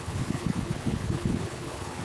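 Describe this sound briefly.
Yarn strands and hands rustling as the strands are braided, with irregular soft dull bumps over a steady faint hiss.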